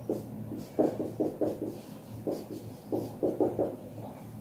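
Marker pen writing on a whiteboard: faint short strokes in quick clusters as letters and symbols are drawn.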